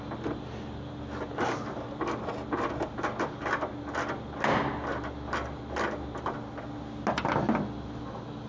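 Ratchet wrench with a Torx bit clicking in short runs as a bed D-ring bolt is backed out, with one sharp metallic knock, the loudest sound, a little before halfway and two more knocks near the end.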